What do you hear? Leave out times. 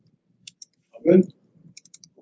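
A few scattered, light clicks from a laptop's keys and trackpad during an app switch.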